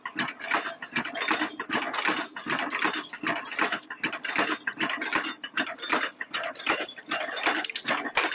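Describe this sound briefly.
Strapping clip (buckle) making machine running, feeding metal strip through its rollers and stamping and forming clips with a steady, fast, even clatter of metal strokes.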